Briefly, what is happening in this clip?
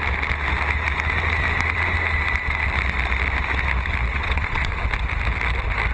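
Racing Allis-Chalmers lawn tractor's engine running hard and steadily at close range, heard from its own hood during a dirt-track race.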